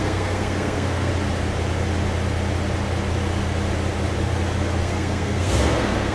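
1966 Ford Galaxie 500's 352 FE V8 idling steadily just after a cold start at about 45 °F, heard from inside the cabin, with a brief louder rush about five and a half seconds in.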